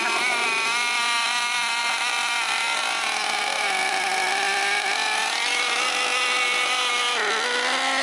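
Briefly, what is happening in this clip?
Small glow-fuel (nitro) engine of a radio-controlled touring car starting up and running at high revs. Its high-pitched buzz rises and falls in pitch as the throttle is blipped.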